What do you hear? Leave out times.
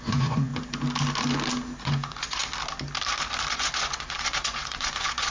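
Plastic pieces of a Dayan Gem 6 twisty puzzle clicking and rattling in quick succession as its layers are turned by hand, testing whether the trimmed shard pieces still catch.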